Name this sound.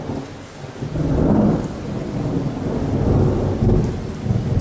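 thunderstorm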